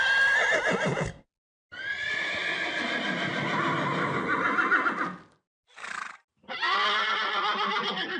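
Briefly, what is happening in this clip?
Horses neighing: a series of about seven whinnies with short silent gaps between them, one of them a long drawn-out call.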